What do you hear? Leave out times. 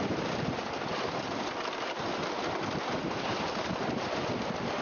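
Wooden roller coaster train running along its track at speed, with the wheels making a steady, loud rush of noise and wind buffeting the microphone.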